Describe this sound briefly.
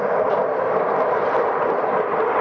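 Loud jet roar of a Sukhoi Su-22 fighter-bomber's single turbojet engine as it flies low past overhead.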